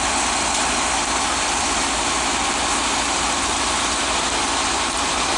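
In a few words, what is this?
work train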